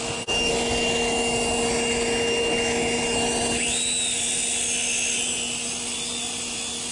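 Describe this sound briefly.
Circular saw with a diamond blade cutting asphalt.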